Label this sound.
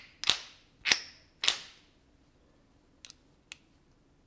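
metal parts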